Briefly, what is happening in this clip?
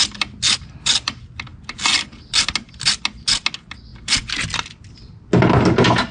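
Ratchet and socket clicking in irregular single clicks as a spark plug is backed out of its plug well.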